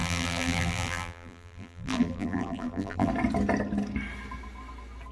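Flushmate pressure-assist toilet flushing with a loud rush of water and air that cuts off about a second in, followed by quieter knocks. The flush is made with the water supply shut off, to relieve the tank's pressure.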